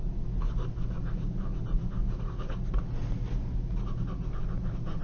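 Fine 14k gold nib of a Pelikan M400 fountain pen writing on lined Rhodia paper: faint, quick scratching in short strokes as a couple of words are written. The nib is smooth but not buttery, giving a little feedback from the paper.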